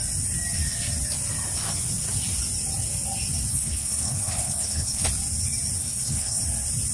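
Thin bamboo strips creaking and clicking as they are bent and twisted through the weave of a hand-woven bamboo basket, with a few sharp clicks, the sharpest about five seconds in. A steady high buzz runs behind.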